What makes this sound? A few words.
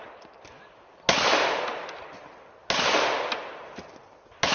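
pistol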